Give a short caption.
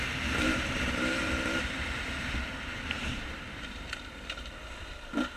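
Beta 250RR two-stroke dirt bike engine being ridden on a trail, revving up and down repeatedly as the throttle is opened and closed, with a steady low wind rumble on the helmet-camera microphone.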